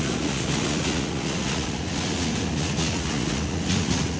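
New York City Subway G train running over a steel truss bridge, heard from inside the car: a loud, steady rumble of wheels on rails with faint clicks from the track.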